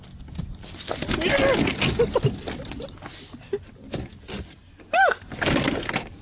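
Yellowtail kingfish thrashing on a fishing kayak: a rapid flurry of slaps and thumps, then scattered knocks and a second burst near the end. A short voiced sound, rising then falling in pitch, comes about five seconds in.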